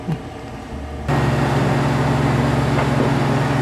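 Benchtop clinical centrifuge switching on about a second in, then running with a steady hum and whir as it spins blood tubes to separate the platelets from the red cells.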